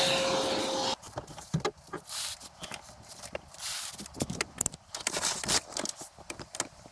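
Fabric curtains being drawn across camper-van windows: soft cloth rustling with scattered light clicks and taps. For about the first second a louder hiss with a steady tone sits under it, then cuts off suddenly.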